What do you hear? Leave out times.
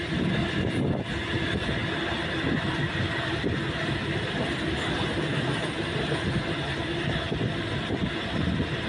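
A long-haul freight train's empty open wagons rolling past directly below: a steady rumble with rapid rattling and clatter of wheels on the rails.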